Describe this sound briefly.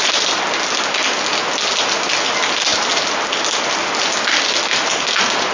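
Steady rain: an even hiss with many separate drop hits close by.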